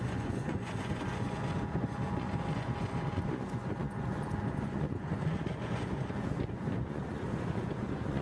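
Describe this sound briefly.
Wind buffeting the microphone aboard a boat on open water: a steady low rushing noise that swells and dips in gusts.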